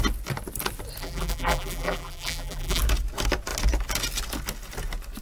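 Soft irregular rustling and light clicks of a taped bundle of car wires being handled and pushed through a grommet hole into a tailgate.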